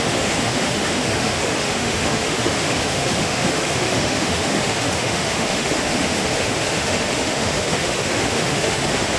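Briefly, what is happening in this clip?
Shallow rocky stream running over stones, a steady rush of water.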